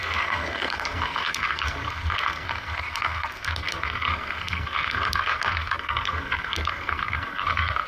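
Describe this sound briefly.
Rain falling: a steady hiss with many sharp, irregular drop ticks on nearby surfaces, over a low rumble.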